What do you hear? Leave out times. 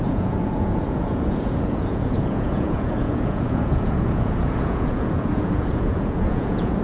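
Steady low rumble of city outdoor ambience.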